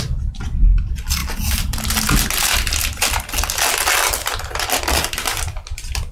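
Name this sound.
card pack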